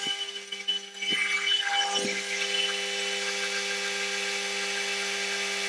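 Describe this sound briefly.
Metal lathe running steadily with a constant hum of several steady tones while a facing cut is taken across the silver-soldered flange face of a brass axle pump body.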